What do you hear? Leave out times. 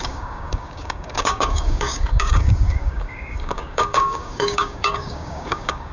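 Several sharp clinks and knocks at irregular intervals, some ringing briefly, as a slotted spoon and a plastic potato ricer strike a stainless steel pot and bowl while boiled potatoes are scooped up and pressed through the ricer.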